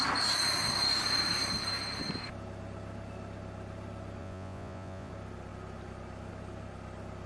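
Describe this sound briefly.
A vehicle passing by.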